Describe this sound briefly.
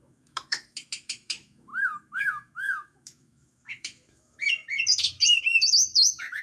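Pied starling calling and singing close by. It starts with short repeated chirps.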